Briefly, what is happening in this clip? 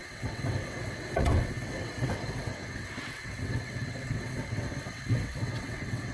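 Kitchen stove being turned on.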